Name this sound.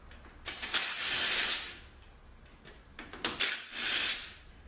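ratchet wrench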